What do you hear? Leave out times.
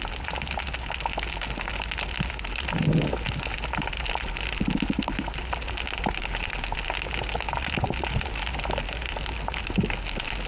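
Underwater coral reef ambience: a constant crackle of sharp clicks, typical of snapping shrimp. A few louder low rumbles break through.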